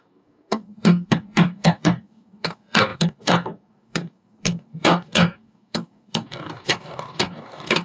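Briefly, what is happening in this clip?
Small magnetic balls clicking as they snap together, many sharp clicks at uneven intervals.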